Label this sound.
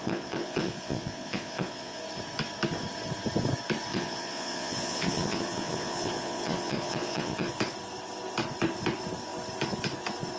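mallet and chisel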